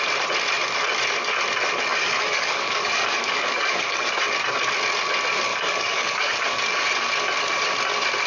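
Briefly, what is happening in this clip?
Metal lathe running steadily, turning a cast brass piston blank, with a constant whine and a fine rapid rattle.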